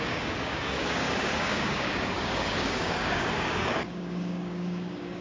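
Street traffic noise: a steady rush of passing cars. About three and a half seconds in it cuts off abruptly and gives way to a steady low hum.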